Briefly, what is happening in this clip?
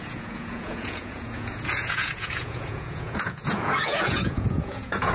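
Front-door hardware being handled: the storm door's lever latch clicking and the door rattling as it is pulled open.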